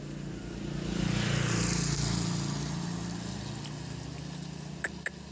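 A motor vehicle passing on the wet road, its engine hum and tyre hiss swelling about a second in and then slowly fading away. Two short clicks come near the end.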